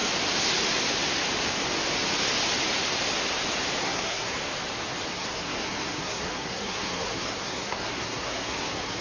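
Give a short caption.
The Athabasca River rushing over a rocky bed.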